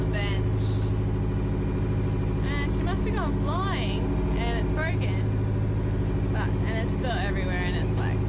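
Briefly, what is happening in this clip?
A woman talking over a steady, even-pitched low drone.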